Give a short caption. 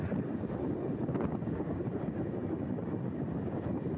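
Wind rushing over the microphone of a moving motorcycle: a loud, steady rumbling rush.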